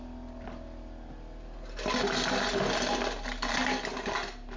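Small Harbor Freight bench grinder running with a steady hum. About two seconds in, a lathe tool bit is pressed against the wheel, giving a harsh grinding noise for two to three seconds as its cutting edge is sharpened.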